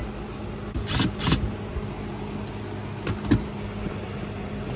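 Scattered sharp clicks and light taps from hands working on parts behind a car's dashboard, over a steady low hum.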